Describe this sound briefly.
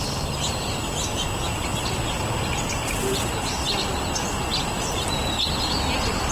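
Small songbirds chirping, many short high calls scattered and overlapping throughout, over a low steady background rumble.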